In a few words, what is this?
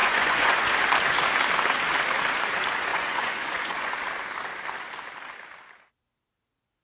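applause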